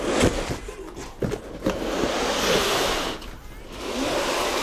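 A heavy cardboard box scraping as it is slid along a cargo van's wooden floor, with a few knocks in the first couple of seconds.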